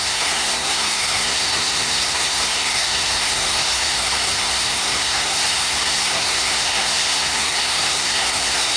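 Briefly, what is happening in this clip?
Narrow waterfall splashing steadily into a pond.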